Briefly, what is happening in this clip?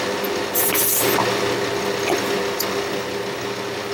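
Handwritten index cards being handled and swapped.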